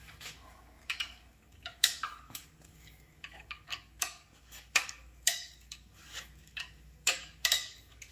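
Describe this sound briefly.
Hand socket ratchet clicking in short, irregular runs of sharp ticks as the rocker-shaft bolts of a 392 Hemi are backed off a half turn at a time, so the shaft lifts evenly against the stiff valve springs.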